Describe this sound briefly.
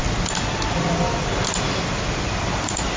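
A few faint computer mouse clicks spread through.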